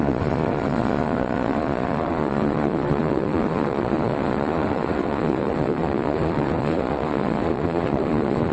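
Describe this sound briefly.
Kawasaki ZX-6R inline-four sport bike engine running at speed under loud, steady wind rush, heard from a camera mounted on the bike; the engine pitch rises and falls faintly a few times as the throttle changes through the bends.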